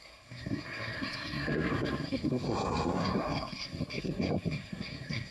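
Farm animals calling in a pasture: a drawn-out call about half a second in and a longer one about two and a half seconds in, over many small birds chirping.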